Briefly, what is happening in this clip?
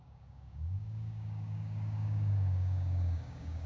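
A vehicle driving past on the road.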